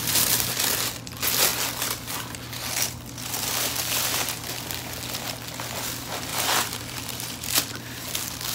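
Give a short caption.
White tissue paper crinkling and rustling as it is pulled and folded open around a boxed handbag, in irregular crackles and swells.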